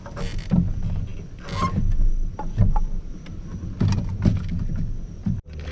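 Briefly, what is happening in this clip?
Irregular knocks and rattles on a fishing kayak's hull and gear. After a sudden break a steady low hum sets in, with light splashing as a small bream is reeled to the surface.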